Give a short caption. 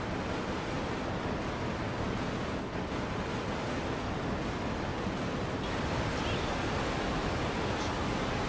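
Hundreds of video soundtracks playing at once, blended into a steady, loud wash of noise in which no single sound stands out.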